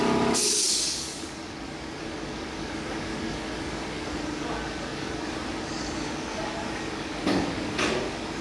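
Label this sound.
CNC lathe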